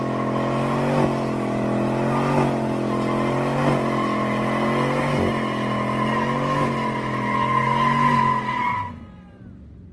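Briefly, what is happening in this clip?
A pickup truck doing a burnout: the engine is held at high revs while the rear tyres spin and squeal in a steady high tone.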